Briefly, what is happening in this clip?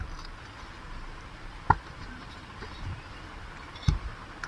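A few sharp knocks and clicks from a ceiling fan motor's metal end cover being handled and worked loose.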